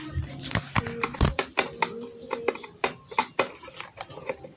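Irregular light clicks and knocks of hands handling hard objects, the loudest about a second in.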